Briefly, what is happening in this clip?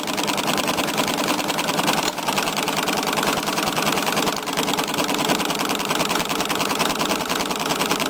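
Atkinson Differential four-stroke model engine, air-cooled and spark-ignited, running steadily with a rapid, even chatter of firing beats, one power stroke every crankshaft revolution.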